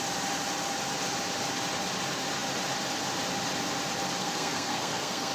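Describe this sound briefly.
Heavy-duty vertical turret lathe running and cutting a large metal workpiece on its rotating table, throwing off curled chips: a loud, steady machine noise with a constant whine.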